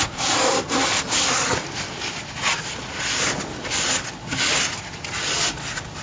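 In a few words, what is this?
rag wiping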